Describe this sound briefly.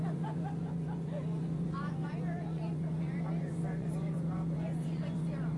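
A dive boat's engine running with a loud, steady low drone that does not change, heard from inside the boat's cabin. People talk over it.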